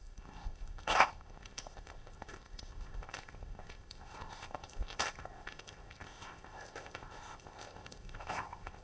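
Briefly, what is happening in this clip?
Close-miked chewing of mackerel, fufu and okra soup, with a steady run of sharp mouth clicks and crunches.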